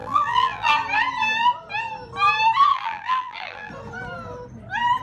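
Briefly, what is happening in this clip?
A litter of young blue Great Dane puppies whining and yelping together, many overlapping high-pitched cries that rise and fall.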